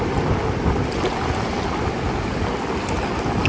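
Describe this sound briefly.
Wind buffeting the microphone over the steady wash of surf on the shore.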